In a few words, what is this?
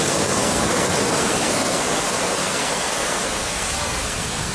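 ocean waves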